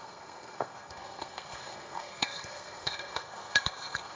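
Steak cooking in sauce in a frying pan, sizzling faintly, while a utensil stirs and scrapes it, with sharp clinks against the pan that come more often in the second half.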